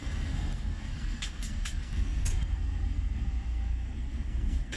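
Several sharp clicks of a plastic spoon scooping green salsa out of a plastic tub: a few in quick succession about one and a half to two and a half seconds in, and two more near the end. Under them runs a steady low rumble.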